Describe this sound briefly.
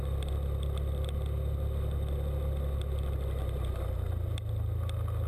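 Engine of an off-road vehicle running under way on a dirt trail, a loud steady drone that shifts up and down several times as the throttle changes.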